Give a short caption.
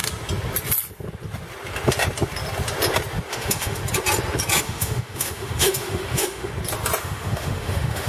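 Steady low mechanical rumble, with frequent irregular metal clicks and clinks of bolts, nuts and a spanner being handled against a stainless-steel machine frame.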